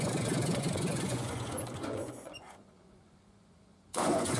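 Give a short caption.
Ford 8N tractor's four-cylinder flathead engine being started with no carburetor fitted.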